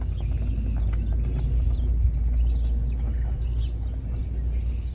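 Hoofbeats of a palomino Welsh pony walking on a dirt-and-gravel lane, clear at first and fading as it moves away, over a steady low rumble. Birds chirp now and then.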